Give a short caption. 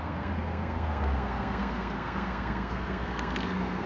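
Road traffic on a busy street: a steady low rumble of passing cars.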